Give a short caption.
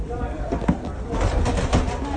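Indistinct voices over a steady low rumble.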